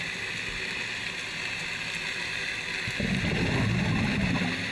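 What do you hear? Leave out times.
Scuba diver breathing through a regulator underwater.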